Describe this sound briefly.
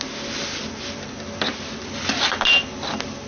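Tools and PVC pipe parts of a home-built air cannon being handled, with scattered clicks and knocks.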